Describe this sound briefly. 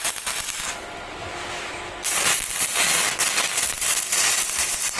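Stick (arc) welding on mild-steel rebar.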